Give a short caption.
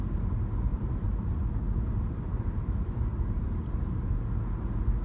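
Steady in-cabin road noise of a car cruising on a highway: a low, even rumble of tyres and engine, with a faint steady high tone running through it.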